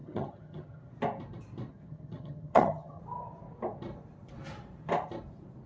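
Car scissor jack being cranked by hand with its rod handle to lift the car: irregular metal clanks and knocks about every half second, the loudest about two and a half seconds in.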